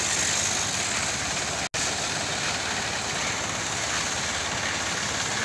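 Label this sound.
concrete mixer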